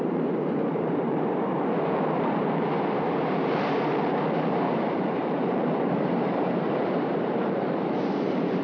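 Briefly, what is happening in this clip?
New York subway train running in the station: a steady, loud rumble with no break.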